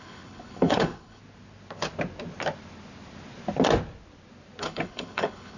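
Old Chevrolet Suburban door being shut twice, each time closing with one solid latch clunk, with lighter clicks of the handle and latch between. The latch mechanism is freshly lubricated with Fluid Film and catches smoothly, without grinding.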